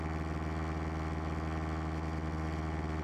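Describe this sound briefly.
Piston engine and propeller of a light single-engine plane running steadily in flight, a constant low drone heard from inside the cabin.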